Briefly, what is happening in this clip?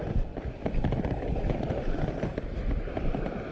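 Footsteps of someone walking steadily on sand at the water's edge.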